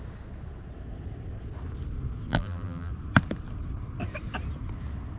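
Two sharp knocks of a hoe blade striking stony, dry soil, a little under a second apart, the second the louder, followed by a few lighter clicks of stones knocking together as a rock is set in place.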